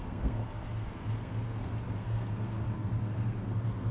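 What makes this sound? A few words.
motor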